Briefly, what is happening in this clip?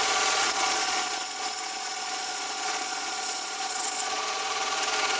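Chinese mini lathe running steadily, its motor and gearing giving a constant whine.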